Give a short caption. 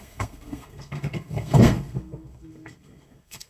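Packaging and a boxed appliance being handled: scattered knocks and rustles.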